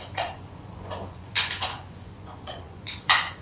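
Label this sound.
wrench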